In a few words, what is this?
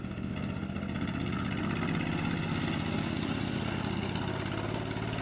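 mini bike engine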